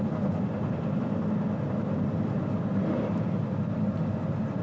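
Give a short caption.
Running sound inside a JR West 221 series electric train moving at steady speed: a constant rumble of wheels on rail with a faint steady whine, and a few sharp clicks from the wheels over the track.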